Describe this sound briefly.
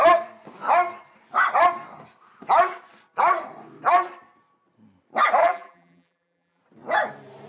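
Two miniature schnauzers barking repeatedly, short barks coming in quick runs of several with brief pauses between.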